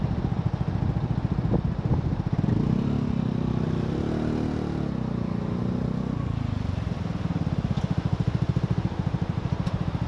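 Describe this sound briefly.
Vespa GTS 250 i.e. scooter's single-cylinder four-stroke engine running at idle while nearly stopped in traffic, with a few brief rises in revs as it creeps forward.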